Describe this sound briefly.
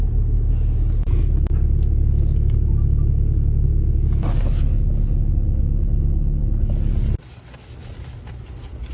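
Steady low rumble of a car heard from inside the cabin.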